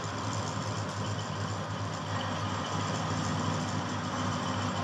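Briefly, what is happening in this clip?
Belt-driven metal lathe running steadily, spinning a tractor spindle shaft in its chuck.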